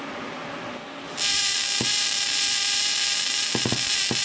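Everlast 255EXT TIG welder's high-frequency arc start sparking from the tungsten across a gap of about an inch and a half to the metal. It is a loud, steady buzzing hiss that comes on about one and a half seconds in, with sharp snaps now and then as the arc jumps. Running the high-frequency start across so wide a gap strains the machine's internal spark gap and can damage it.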